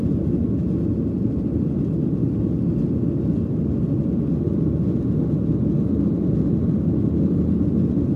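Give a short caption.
Cabin noise of a Boeing 737 climbing just after takeoff, heard inside over the wing: the jet engines and rushing air make a loud, steady low rumble.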